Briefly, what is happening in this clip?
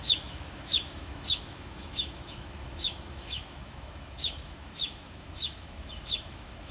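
House sparrows chirping.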